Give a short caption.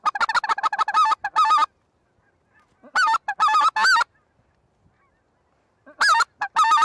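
Specklebelly (white-fronted goose) call blown by hand in loud bursts of quick, high yelping notes, about seven runs with short pauses between, imitating white-fronted geese to bring passing birds in.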